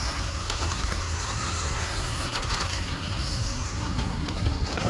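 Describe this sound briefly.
Radio-controlled cars' motors whining, their pitch rising and falling again and again as they accelerate and brake around the track, over a steady low hum.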